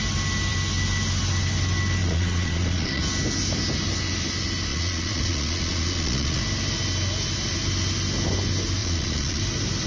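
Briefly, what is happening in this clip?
RAM 2500's 6.4-litre HEMI V8 in a burnout.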